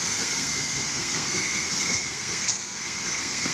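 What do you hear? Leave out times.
Steady, loud heavy-machinery noise: a stone crusher plant and its conveyors running, with a JCB 530-70 telehandler's diesel engine working as it loads crushed stone into a dump truck. Short runs of rapid high beeping come in a few times.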